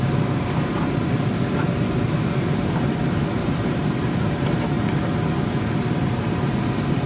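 Steady low mechanical hum with faint whining tones, not changing, and a few faint ticks.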